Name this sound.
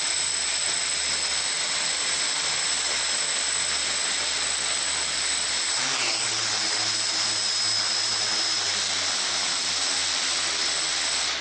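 quadcopter motors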